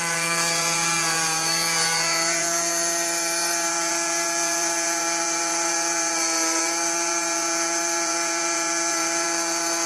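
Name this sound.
model airplane engine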